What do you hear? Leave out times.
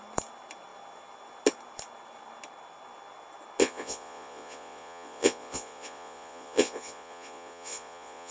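Spring-loaded desoldering pump snapping as it is cocked and fired, sucking old solder out of capacitor through-holes on a motherboard.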